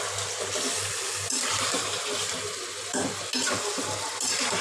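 Chicken pieces frying in hot oil in a pan, sizzling steadily, while a large spoon is stirred through them, with a few sharp knocks and scrapes of the spoon against the pan.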